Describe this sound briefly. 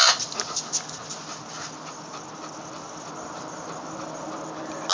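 Young American crow cawing: six short, harsh caws in quick succession.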